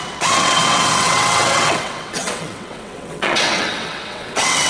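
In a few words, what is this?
drill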